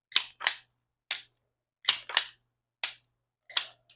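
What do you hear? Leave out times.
A .22 pistol's slide racked by hand again and again with snap caps chambered.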